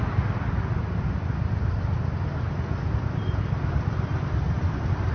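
Steady low outdoor rumble with no clear single event, of the kind made by wind on a phone microphone or traffic.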